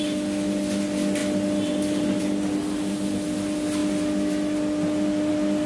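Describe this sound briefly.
Spindle of a CNC wood-carving router running with a steady whine, with a few faint clicks.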